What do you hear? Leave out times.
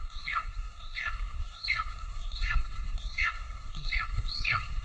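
Golden eagle eaglet food-begging.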